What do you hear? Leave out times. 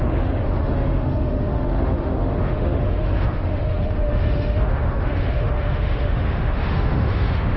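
Steady running noise of a vehicle on the move, heard from on board: engine, road and wind noise with a steady hum.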